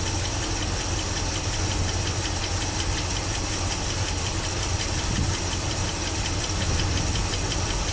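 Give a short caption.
1976 Chevy Blazer's carbureted engine idling steadily.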